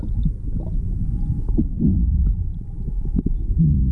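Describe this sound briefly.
Underwater sound picked up through a chest-mounted camera: a diver's exhaled air bubbles gurgling past, with many small clicks over a dense low rumble.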